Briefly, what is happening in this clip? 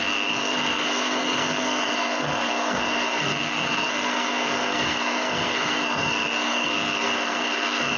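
Electric hand mixer running steadily, its twin beaters churning a thick batter of margarine, egg yolks and fermented cassava in a stainless steel bowl.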